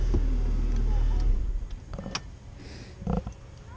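Car engine idling with a steady low rumble, then switched off about one and a half seconds in, leaving it much quieter. A sharp click follows a little later.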